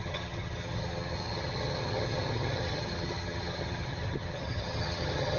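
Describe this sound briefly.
Heavy diesel demolition machinery running steadily, a deep constant engine drone, with a few faint knocks of concrete being broken.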